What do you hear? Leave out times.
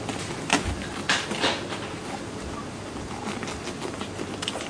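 Newborn whippet puppies nursing.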